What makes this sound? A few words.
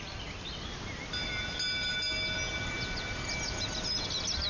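birdsong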